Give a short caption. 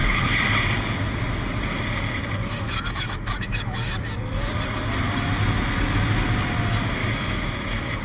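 Wind rushing over the microphone of a paraglider pilot's mounted camera in flight, swelling and easing several times. A faint tone glides up and down now and then beneath it.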